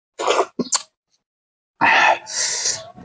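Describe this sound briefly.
Close-up eating sounds of a person eating fish curry and rice by hand: irregular bursts of smacking and chewing with short pauses between them.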